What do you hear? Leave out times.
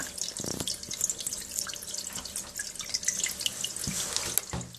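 Muddy rinse water from a heating-system power flush gushing out of a hose and splashing steadily into a toilet bowl.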